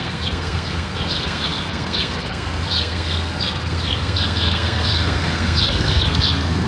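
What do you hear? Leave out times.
Background chirping of small animals.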